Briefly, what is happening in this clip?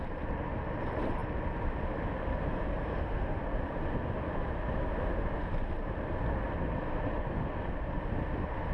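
Electric scooter riding along at steady speed: a constant rush of wind on the microphone and tyre noise on the road, with a faint steady whine.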